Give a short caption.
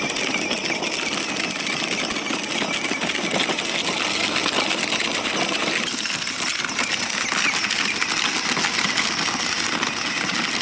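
Small electric motor and plastic gearbox of a battery-powered children's ride-on motorcycle whirring steadily as it drives, with its hard plastic wheels rolling over gravel.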